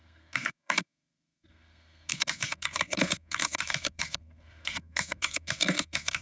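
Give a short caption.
Typing on a computer keyboard, with quick runs of keystroke clicks.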